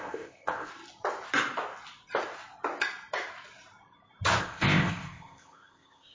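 Metal spoon and fork scraping and clinking against a ceramic plate while rice is scooped up, a few strokes a second. Then two loud thumps close together about four and a half seconds in.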